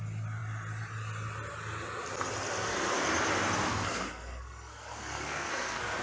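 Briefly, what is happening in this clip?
Roadside traffic heard through a police body camera: a steady engine hum.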